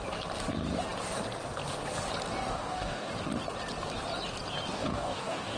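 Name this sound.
pig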